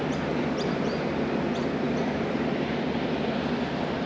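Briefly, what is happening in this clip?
Steady outdoor rumble, wind and background noise at an urban creek.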